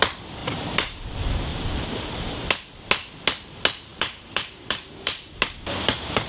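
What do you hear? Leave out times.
Light hand hammer striking red-hot leaf-spring steel on an anvil while drawing out a knife tang.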